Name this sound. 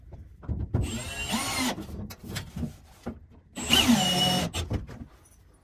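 cordless drill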